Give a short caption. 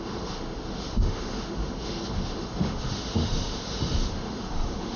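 Steady rushing of a large box fan, with a handheld torch's flame held into a deadbolt's keyway to soften the cured superglue inside. A few dull low knocks.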